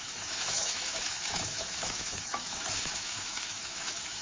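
Chopped red onion sizzling in hot vegetable oil in a frying pan: a steady high sizzle with scattered light clicks and scrapes as it is stirred with a wooden spoon.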